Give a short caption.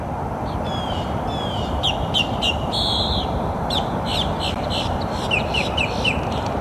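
Birds chirping and calling in quick runs of short, high notes, some sliding downward.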